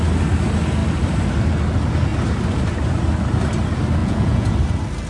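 Large wood chipper running: a steady low engine drone under a dense rushing, grinding noise, which drops off just before the end.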